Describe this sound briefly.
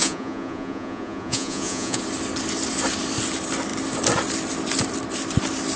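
Paper cutout letters rustling and ticking on a wooden tabletop as they are scattered and shuffled. The dry rustle comes in two spells.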